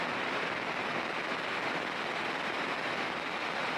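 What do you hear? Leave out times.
Steady, unbroken hiss on a Cessna 152's cockpit headset audio during cruise flight.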